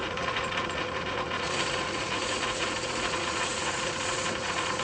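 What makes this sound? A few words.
lathe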